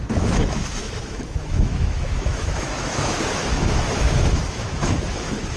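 Wind buffeting the microphone over sea water sloshing and splashing against a boat's hull, with a sharp bump right at the start.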